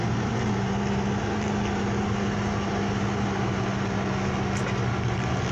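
Steady low machine hum with an even hiss behind it. About four and a half seconds in, a single faint click from the concave cutters snipping at a branch stub to trim it flush with the trunk.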